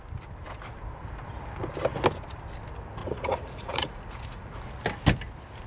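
Belongings being rummaged and moved inside a pickup truck's cab: scattered knocks, clicks and rustles, with one dull thump a little past the middle, over a steady low background rumble.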